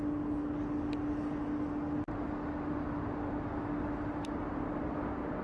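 A train running steadily: a constant mid-pitched hum over a wash of mechanical noise.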